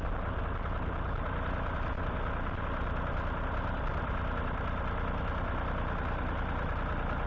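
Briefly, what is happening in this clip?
Diesel engine of a Ford 2000 tractor running steadily.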